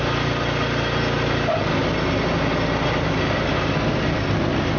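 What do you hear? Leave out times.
Two-stage snow blower's small engine running steadily under load while the machine throws snow, its note shifting slightly a couple of times.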